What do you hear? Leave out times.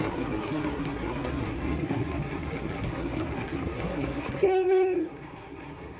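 Narrow-gauge diesel locomotive running steadily close by.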